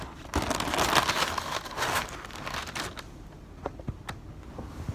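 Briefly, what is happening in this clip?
Handling of a cardboard gift box and the white wrapping paper inside it: scattered clicks and rustles.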